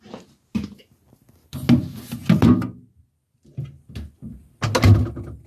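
Knocks and bumps as a phone is set down on a refrigerator shelf, then the fridge door shuts with a thud near the end.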